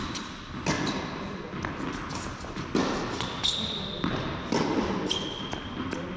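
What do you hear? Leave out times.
Tennis rally on an indoor hard court: racket strikes and ball bounces echoing through a large hall.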